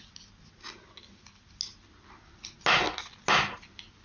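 Thick knitting needles clicking and scraping against each other as stitches are purled two together: faint scattered ticks, then two sharper clicks about half a second apart near the end.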